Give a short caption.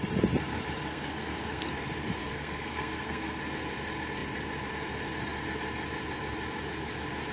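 Argo Semeru passenger train approaching from a distance: a steady low rumble building along the line, with a few low thumps.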